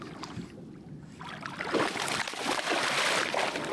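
Hooked largemouth bass thrashing and splashing at the water's surface beside the boat, starting about one and a half seconds in and growing louder, with repeated sharp splashes.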